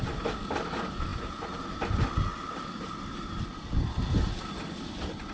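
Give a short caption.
A spatula scraping and tapping a frying pan of scrambled eggs on a two-burner camp stove: scattered short clicks over a steady hiss with a faint steady tone and an uneven low rumble.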